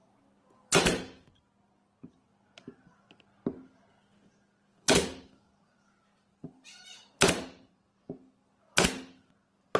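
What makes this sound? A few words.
nail gun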